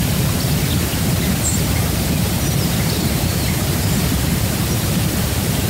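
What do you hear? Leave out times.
Outdoor ambience.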